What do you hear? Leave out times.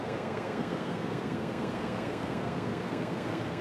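Steady rushing noise of a train moving at the station platform.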